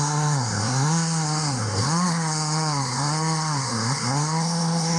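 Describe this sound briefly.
Husqvarna two-stroke chainsaw running at high speed in a big oak.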